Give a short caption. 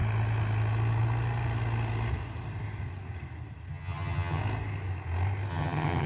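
Mahindra 575 DI XP Plus tractor's four-cylinder diesel engine running steadily under load while it drives a rotavator tilling dry soil.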